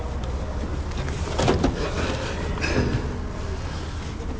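Handling knocks of a magnetic drill being set on a steel C-profile: two clattering knocks, about a second and a half and three seconds in, over a steady low rumble.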